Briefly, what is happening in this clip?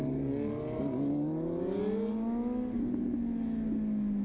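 Motorcycle engines under way, their pitch climbing and falling smoothly several times as they speed up and ease off.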